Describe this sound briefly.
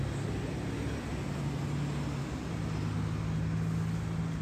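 A low engine drone over a steady outdoor rumble.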